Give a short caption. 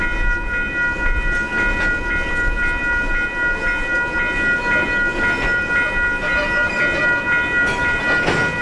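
Freight train's wagons rolling past, wheels rumbling and clacking over rail joints now and then, with a steady high-pitched ringing of several tones over it.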